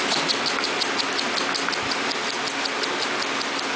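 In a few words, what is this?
ticking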